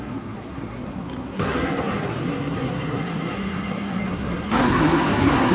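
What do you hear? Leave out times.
Road traffic at a city intersection: cars running and passing with a steady rumble.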